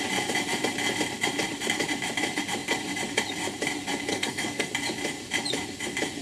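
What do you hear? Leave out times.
Model steam engines running on live steam.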